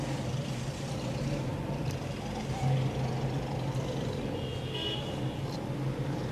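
A steady low hum, with cloth rustling as a stitched frock and its lining are turned and handled, a few light clicks, and a short high tone about four and a half seconds in.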